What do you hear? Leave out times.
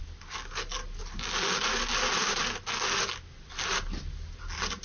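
A hand-cranked Classic Carders drum carder turning as silk is fed directly onto its big drum. The carding cloth's wire teeth give repeated short rasping, brushing strokes through the fibre.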